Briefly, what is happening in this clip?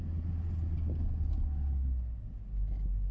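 Car interior noise while driving: a steady low engine and road rumble heard from inside a small car's cabin.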